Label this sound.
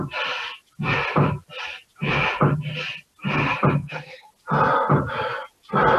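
breathing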